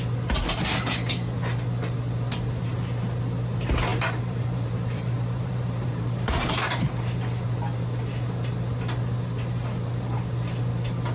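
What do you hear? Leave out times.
Kicks and strikes landing on a heavy bag.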